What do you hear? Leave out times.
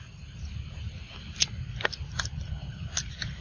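A macaque biting into and chewing a green fruit.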